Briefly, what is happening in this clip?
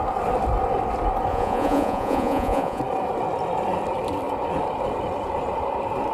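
A 1/10-scale RC Toyota Land Cruiser crawler's electric motor and gearbox whining steadily as it drives slowly over soft mud.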